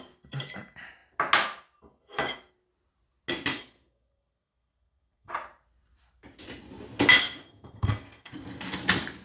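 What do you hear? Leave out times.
Dishes and cutlery clinking and clattering against a dishwasher's wire racks while it is loaded, in irregular bursts of knocks and rattles.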